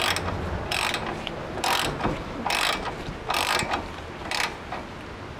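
Hand ratchet turning the brake line bolt into the caliper: seven short bursts of pawl clicking, a little under a second apart, one burst for each back-swing of the handle.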